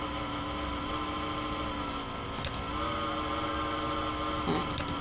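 Steady electrical hum with several level tones, broken by three sharp clicks: one a little under two and a half seconds in, one about four and a half seconds in, and one near the end. The clicks are computer mouse clicks.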